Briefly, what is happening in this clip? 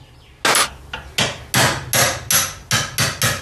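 Hammer blows driving a small steel shaft out of a ball bearing that rests on the jaws of a bench vise, each a sharp metallic tap. A few scattered taps come first.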